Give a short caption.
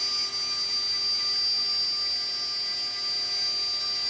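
Steady rush of a shop vacuum, with the high, even whine of a CNC router's spindle running.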